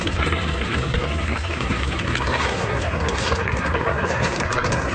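Food cooking on a stove: a steady bubbling, sizzling hiss with faint crackles. Just before the end a loud, steady low hum starts up.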